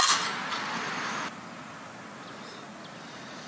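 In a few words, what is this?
softball bat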